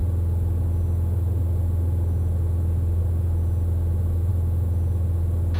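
Steady low drone of a Cirrus SR20's four-cylinder engine and propeller in flight, an even hum with no change in pitch.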